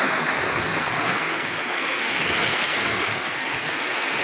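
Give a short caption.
Muddy flash-flood water rushing and churning through a narrow channel, a loud, steady roar of water.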